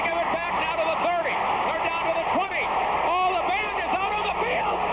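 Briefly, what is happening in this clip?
Excited play-by-play announcer shouting nonstop over a loud, steady stadium crowd roar, with the thin, treble-less sound of an old radio broadcast.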